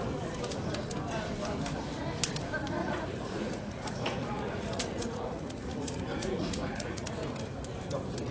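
Indistinct murmur of voices in a room, with frequent irregular sharp crackles and pops from a burning wood fire.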